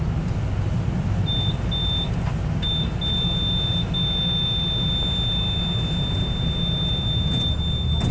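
A train's door warning buzzer beeping at a station stop: a few short high beeps about one and a half seconds in, then one long unbroken tone from about halfway through, signalling that the doors are about to close. Under it runs the steady low rumble of the standing train.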